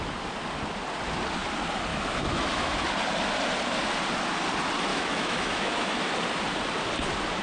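Shallow river water rushing over rocks through small rapids, a steady rushing that grows a little louder about one and a half seconds in. A single short click comes near the end.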